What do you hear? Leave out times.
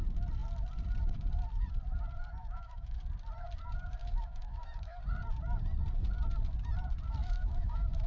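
Snow geese calling continuously, many short high honks overlapping.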